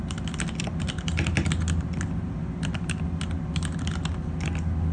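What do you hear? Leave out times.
Custom mechanical keyboard with lubed Cherry MX vintage black linear switches in Gateron housings, PBT Cherry-profile keycaps and a carbon fibre plate in a pine case dampened with shelf liner, typed on without a break: a dense, rapid run of key clacks with a few louder strikes.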